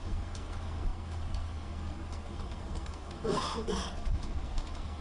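Computer keyboard keys clicking in a short run of typing over a steady low hum. A brief voice-like sound comes about three seconds in.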